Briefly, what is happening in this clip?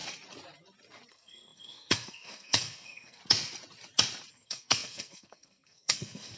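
Machete blows chopping a thin sapling pole.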